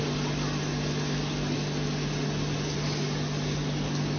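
A steady machine hum: a constant low drone with an even hiss over it, and one faint tick near the end.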